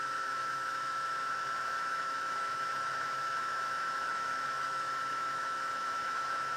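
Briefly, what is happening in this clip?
Electric motor and propeller of an FPV aircraft, heard through its onboard camera, running at a steady cruising speed: an unchanging high whine with a hiss of air over it.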